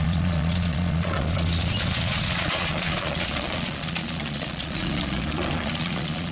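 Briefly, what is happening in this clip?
Excavator's diesel engine running, its pitch shifting as the hydraulics take load, while tree branches crack and snap in the grapple.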